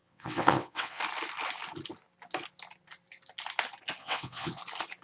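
Packaging being rummaged and handled close by: a stretch of crinkly rustling, then a run of short crackles and clicks.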